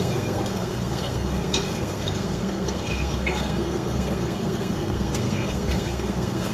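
Steady background noise with a few light clinks, the sharpest about one and a half seconds in and another about three seconds in.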